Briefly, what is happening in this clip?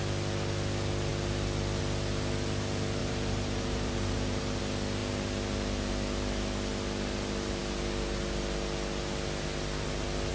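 Steady electrical mains hum with a buzzy stack of overtones over a constant hiss: playback noise on the soundtrack of a silent film, with no recorded sound of its own.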